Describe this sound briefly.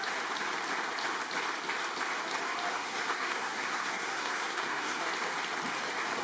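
A large concert audience applauding steadily in a church, the clapping running on evenly.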